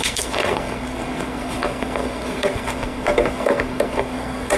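An IDE ribbon cable being handled and folded over a hard drive, with scattered light clicks and rustles of the cable and its plastic connector.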